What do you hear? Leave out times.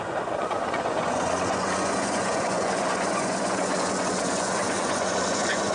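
Caterpillar D6T XL bulldozer's diesel engine running steadily, with short squeaks and clicks scattered throughout.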